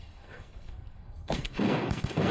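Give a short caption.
A volley of shotgun blasts from several duck hunters firing at mallards.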